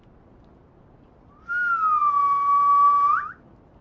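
A single whistled note lasting about two seconds. It starts slightly higher, settles onto a steady pitch, then flicks sharply upward as it ends.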